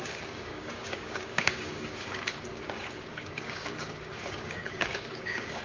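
Light taps and knocks of hands handling chicken pieces in a plastic container beside a bowl of breading, the loudest a pair of knocks about one and a half seconds in, over a steady low hum.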